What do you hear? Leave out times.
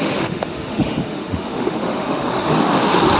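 Rough storm surf breaking and washing over a concrete sea wall, in a steady rushing hiss.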